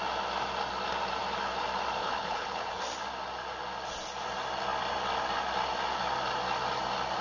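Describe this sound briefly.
Grinding wheel of a Foley chainsaw-sharpener running steadily while sharpening a sawmill bandsaw blade, with short hissing bursts several times as the stone bites into a tooth gullet and throws sparks.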